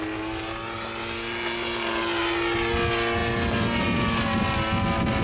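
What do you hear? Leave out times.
Propeller engine of a Zero fighter droning as the plane flies overhead.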